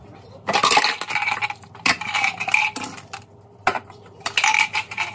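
Kitchenware clinking and clattering as things are taken out of a cabinet. There is a sharp knock at the start and three short bouts of rattling.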